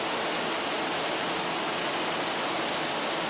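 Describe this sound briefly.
Nippon Sharyo MCW 302 diesel-hydraulic railcar standing at the platform with its engines running.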